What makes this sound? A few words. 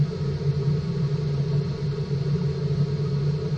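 machine hum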